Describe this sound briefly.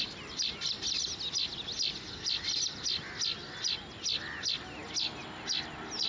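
Small birds chirping.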